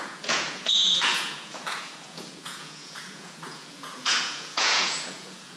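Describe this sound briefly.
Table tennis ball clicking back and forth off the bats and table in a short rally, with a few ringing pings.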